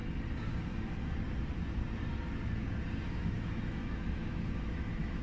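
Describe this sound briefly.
Steady low rumble of background noise, with no distinct knocks, thuds or voices.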